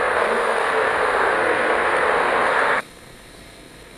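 A steady rushing noise that cuts off abruptly about three seconds in, leaving a fainter hiss.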